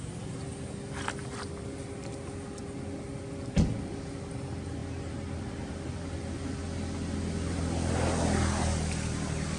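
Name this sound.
vehicle engine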